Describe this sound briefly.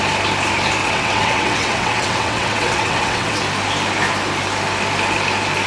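Aquarium filter and pump running, with a steady rush of moving water over a low hum.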